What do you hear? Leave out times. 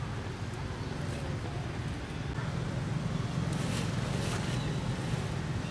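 Steady outdoor background rumble and hiss of wind on the microphone.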